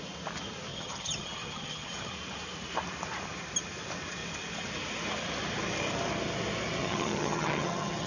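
Steady outdoor background noise with a low hum that swells slightly in the second half, broken by a few short sounds: a quick falling chirp after about a second and two sharp clicks around three to four seconds in.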